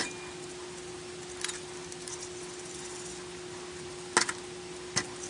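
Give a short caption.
Hands kneading and shaping soft glutinous rice dough, giving a few irregular sharp clicks and taps.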